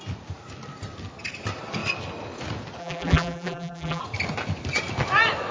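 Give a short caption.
Badminton rally on an indoor court: quick racket strikes on the shuttlecock, footfalls and brief shoe squeaks on the court mat.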